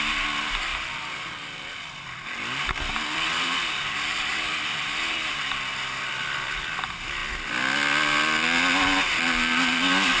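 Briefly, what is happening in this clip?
KTM EXC-F 250 single-cylinder four-stroke engine revving hard, its pitch climbing and dropping again and again while ridden on a dirt track, with wind noise over the microphone.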